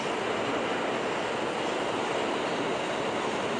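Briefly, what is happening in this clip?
New York subway R32 cars running past along the platform, a steady loud rumble of steel wheels on rail.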